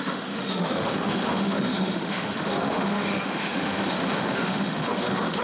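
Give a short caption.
Doosan DX300LC excavator's diesel engine running steadily under load while its demolition attachment tears into a brick building, with masonry and concrete cracking and crashing down again and again. After a long stretch of crashing the breaking stops and the engine runs on alone.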